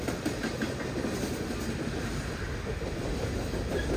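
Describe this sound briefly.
Freight cars of a mixed train (tank cars, covered hoppers, boxcars) rolling past at speed.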